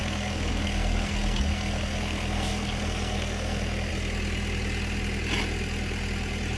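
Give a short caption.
Heavy diesel engine of earthmoving machinery running steadily at low revs.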